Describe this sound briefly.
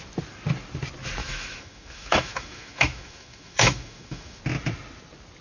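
A few soft knocks.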